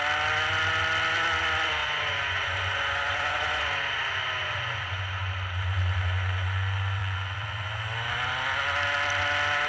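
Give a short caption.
Rotax Mini Max kart's 125 cc two-stroke single-cylinder engine running hard on track. Its pitch climbs as the kart accelerates and drops away as it slows for corners, again and again.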